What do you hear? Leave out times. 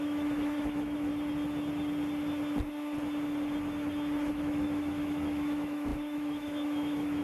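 Makita CL108FD 10.8 V cordless stick vacuum running steadily, a constant motor whine over the rush of air, with a few clicks as the nozzle sweeps the wooden floor.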